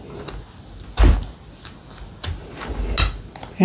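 A handful of short, sharp clicks and knocks, the loudest about a second in and again near three seconds, as a kitchen knife and fingers work at a vinyl reborn doll's limb joint to pull out a tight fastener.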